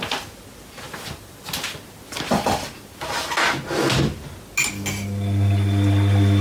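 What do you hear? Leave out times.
Bosch VarioPerfect WAQ283S0 washing machine tumbling a wash load.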